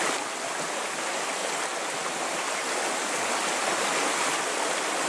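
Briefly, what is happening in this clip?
Rocky stream rushing and splashing over stones: a steady, loud wash of water.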